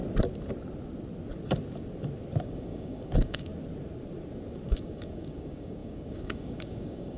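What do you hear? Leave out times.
Small birds picking at the sticks of an eagle's nest close to the microphone: scattered sharp clicks and snaps at uneven intervals.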